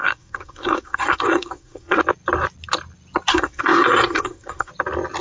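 Close, irregular scraping and clicking as hands work a fishing hook out of a small catfish's mouth, with short rustles in quick, uneven bursts.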